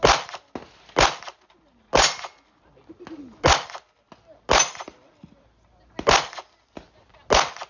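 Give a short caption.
Rifle shots from an M1 Garand converted to .308 ("Mini G").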